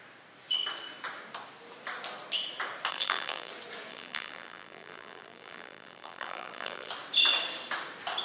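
Table tennis ball being struck by paddles and bouncing on the table in a rally: a quick series of sharp ticks and pings. It starts about half a second in, thins out around the middle, and picks up again in a dense run near the end.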